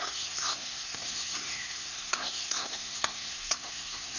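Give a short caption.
Chopped onions and tomatoes sizzling in oil in a kadai.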